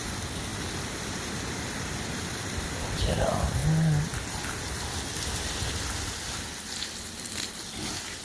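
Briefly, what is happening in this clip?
Garden hose throwing a fine, sprinkler-like fan of spray over a flower bed: a steady hiss of water falling on the leaves and soil.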